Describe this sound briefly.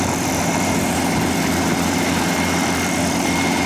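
Light helicopter's engine and rotor running steadily, with a fast, even rotor beat.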